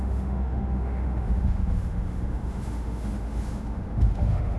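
Steady low road and engine rumble inside a moving vehicle's cabin, with a dull bump a little after four seconds in.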